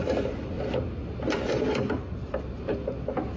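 Handling of a metal drop-lid support arm: a series of irregular light clicks and knocks from the metal bar and its bracket, with some rubbing in between.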